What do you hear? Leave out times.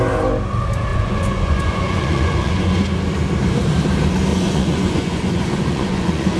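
A GE ES44AC freight locomotive's horn sounds a chord that breaks off briefly.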